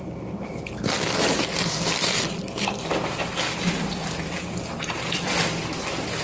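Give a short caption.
Close-up chewing of a mouthful of mixed vegetables (green beans, corn, carrots): soft wet smacks and small crunches.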